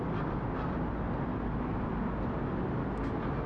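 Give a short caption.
Boeing 787-9 airliner's jet engines, a steady broad roar as the aircraft comes in and passes almost overhead.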